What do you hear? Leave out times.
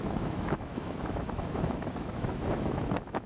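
Hurricane wind buffeting the microphone in gusts, with storm surf breaking behind it.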